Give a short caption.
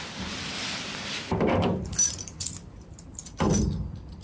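A bunch of metal keys on a keyholder jangling and clinking as it is picked up and handled.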